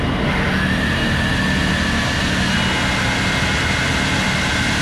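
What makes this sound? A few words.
engine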